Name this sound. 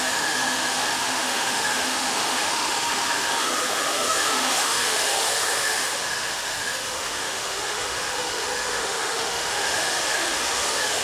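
hair dryer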